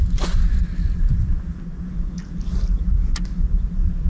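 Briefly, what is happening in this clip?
Uneven low rumble of wind on the microphone.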